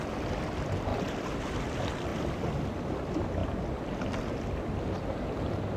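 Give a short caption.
Steady wash of water: small waves breaking against a rock jetty and the hull of a grounded boat, with wind on the microphone.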